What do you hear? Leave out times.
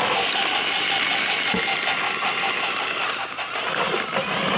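Battery-powered Trackmaster toy train running on plastic track.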